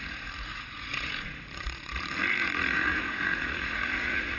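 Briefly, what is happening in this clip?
Dirt bike engine under way, rising and falling with the throttle in several louder surges, with wind rushing over the microphone.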